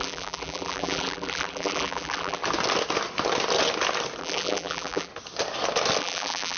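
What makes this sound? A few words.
flour bag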